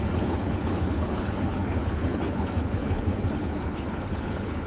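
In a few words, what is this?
freight train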